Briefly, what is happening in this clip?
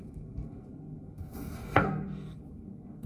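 Countertop electric blender blending watermelon into juice.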